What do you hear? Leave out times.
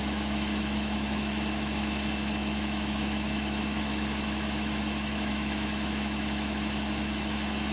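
Crawler-mounted quarry rock drill running steadily.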